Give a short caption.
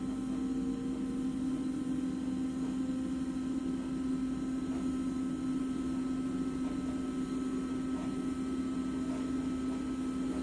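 Inside an ALe642 electric multiple unit pulling away and gathering speed. A steady electrical hum is heard, with a fainter motor whine that rises slowly in pitch.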